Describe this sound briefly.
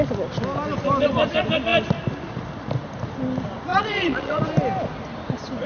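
Distant, indistinct shouts and calls from football players and spectators across an outdoor pitch, with a couple of sharp knocks of the ball being kicked.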